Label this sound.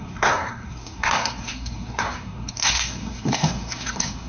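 powder block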